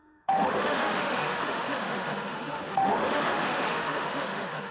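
Canned crowd laughter of many voices starting about half a second in, with a fresh burst about three seconds in.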